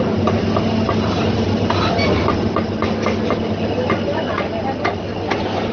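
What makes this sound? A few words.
utensils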